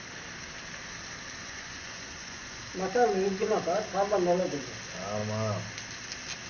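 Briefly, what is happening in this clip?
Onions and tomatoes frying with a steady sizzle in a metal kadai, with a steel ladle clicking and scraping against the pan as it stirs.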